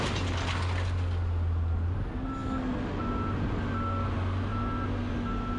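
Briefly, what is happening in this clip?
A heavy vehicle's engine running steadily.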